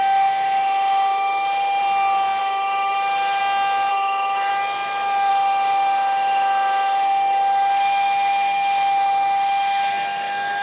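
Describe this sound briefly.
Router in a benchtop router table running with a steady high whine while a pine board is fed past the bit.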